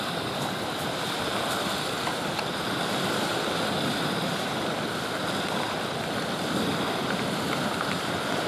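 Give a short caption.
Steady outdoor wash of wind buffeting the microphone and small waves breaking at the water's edge, with no distinct events.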